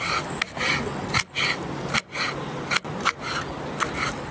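Chef's knife chopping a roasted jalapeño on a plastic cutting board: about eight sharp knife taps on the board at an uneven pace, with softer slicing strokes between them.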